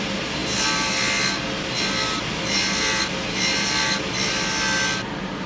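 Table saw blade, set very low, cutting a shallow slot in a small wooden block in about five short passes, each a brief grinding hiss with a faint ringing, over the steady hum of the running saw; the cutting stops about five seconds in.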